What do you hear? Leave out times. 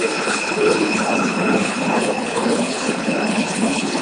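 A 2009 Triumph Speed Triple's 1050 cc triple running at steady road speed, heard mostly as a steady rush of wind and road noise with a thin, steady high-pitched whine over it.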